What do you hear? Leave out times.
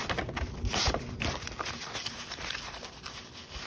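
A stack of paper dollar bills rustling and crinkling as the notes are fanned out and counted by hand.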